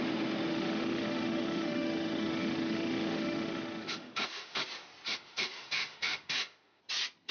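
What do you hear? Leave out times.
Compact tractor engine running steadily under way, with a steady hum.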